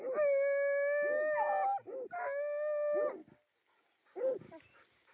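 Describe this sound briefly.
Hunting hound baying at the hole where a paca has gone to ground.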